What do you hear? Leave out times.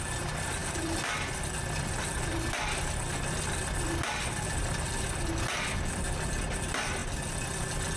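Farm post driver, mounted on a Weidemann loader, hammering a steel sheet pile into the ground.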